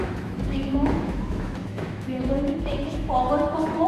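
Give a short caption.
A woman's voice talking throughout, over the thuds and taps of trainer-clad feet stepping on a wooden studio floor during an aerobics routine.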